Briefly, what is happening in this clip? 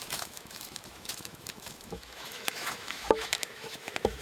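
A small kindling fire crackling and popping, with twigs and wood shavings being handled and snapped in an irregular run of clicks.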